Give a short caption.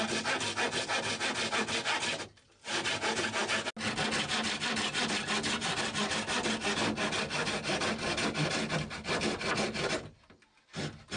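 Hand saw cutting through a wooden pole in quick back-and-forth strokes.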